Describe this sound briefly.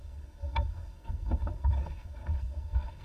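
Small aluminium boat on open sea: an uneven low rumble of water and wind buffeting against the hull, with scattered knocks and clicks of fishing gear.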